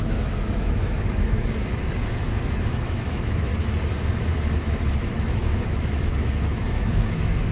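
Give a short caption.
Steady road and engine noise inside the cabin of a moving car.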